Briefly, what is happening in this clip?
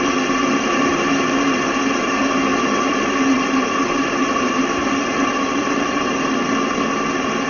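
Electroplated metal tri-bar fidget spinner spinning flat on a surface, its bearing giving a steady whirring hum with a few fixed tones.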